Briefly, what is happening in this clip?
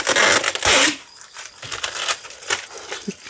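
Packing material from a cardboard box being torn and pulled about.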